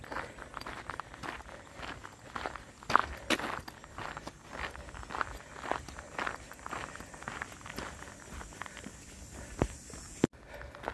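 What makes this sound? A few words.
footsteps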